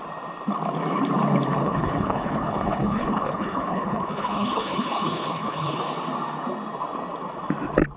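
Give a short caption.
Scuba regulator breathing heard underwater.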